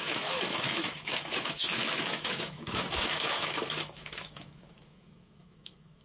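Paper rustling and crinkling as a letter and its envelope are opened and handled, a quick run of crackles and clicks that fades out about four and a half seconds in, with one small click near the end.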